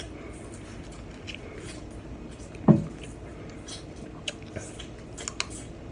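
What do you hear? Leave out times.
Snow crab leg shell being bitten and picked apart at the mouth: scattered small crisp cracks and clicks at irregular intervals.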